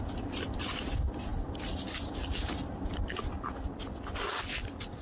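Handling noise as a leather handbag is drawn out of its cotton dust bag and held: irregular fabric rustling and scraping with scattered light crinkles and clicks, and a longer rustle near the end.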